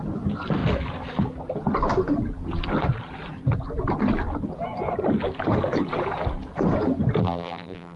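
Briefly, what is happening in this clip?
Water slapping against the hull of a small boat in irregular knocks and splashes, over a faint steady low hum.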